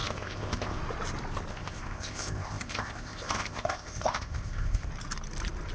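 Water sloshing against shoreline rocks and wind rumbling on the microphone, with scattered clicks and splashes as a striped bass thrashes in the shallows.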